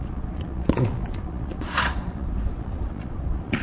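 Handling noise from a feather shuttlecock and its cardboard tube: a few light clicks and taps, with a brief scrape about two seconds in and a shorter one near the end.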